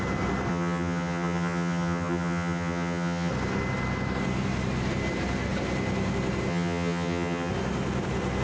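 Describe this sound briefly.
A passenger launch's engine running steadily, a constant low drone, over the rushing wash of water churned up in its wake. A thin steady high tone runs through it.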